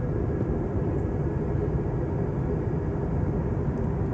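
Steady cabin noise inside an Airbus A321 airliner in flight: the drone of the jet engines and rushing airflow, a low rumble with a few faint held tones over it.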